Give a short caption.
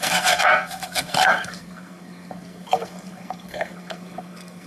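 Glass jars clinking against a pot of water.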